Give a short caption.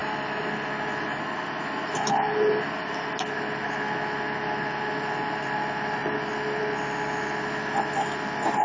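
Engine of a 27 hp compact crawler skid steer loader running steadily with a constant hum, with a few short clanks and knocks as its backhoe attachment digs a trench through rocky soil.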